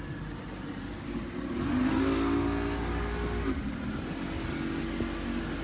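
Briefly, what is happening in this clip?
Motorboat engine running under way, with wind and water rushing.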